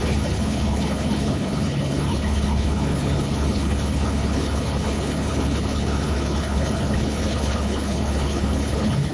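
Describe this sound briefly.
Cessna 172S's four-cylinder Lycoming engine and propeller droning steadily in cruise flight, heard from inside the cabin.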